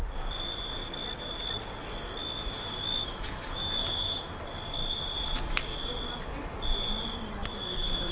Staré Mesto, Slovenská republika - true crickets
Cvrčky u Susedov na dvore
Bratislava, Slovakia